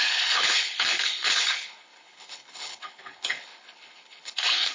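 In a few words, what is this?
impact drill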